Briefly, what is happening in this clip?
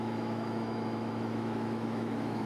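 R46 subway train standing at the platform with a steady electrical and mechanical hum.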